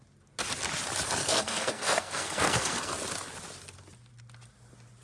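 Poultry layer pellets rattling and pouring as a scoop is dug into a paper feed sack and lifted: a dry, rushing clatter that starts suddenly about half a second in and tapers off over the next three seconds.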